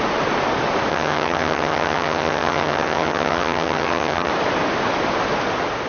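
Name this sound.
stream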